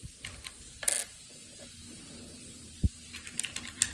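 Small wooden stamp-game tiles clicking as they are picked out of the wooden box and set down on a wooden table: scattered light clicks and taps, one louder tap about three seconds in, and a quick run of clicks near the end.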